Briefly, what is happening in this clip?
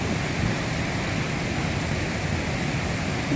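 Steady rush of flowing water, an even noise with no breaks.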